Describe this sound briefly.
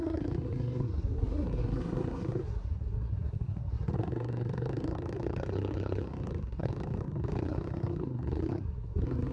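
ATV engines running and being revved.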